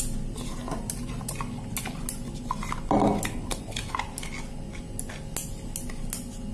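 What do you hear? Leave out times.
Thick spice paste being emptied from a mixer-grinder jar into a ceramic bowl, the jar and a spoon scraping and tapping against the bowl: irregular clicks and knocks.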